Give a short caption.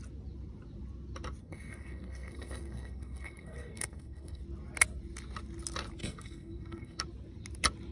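Fingers peeling cracked eggshell and its membrane off a chicken egg.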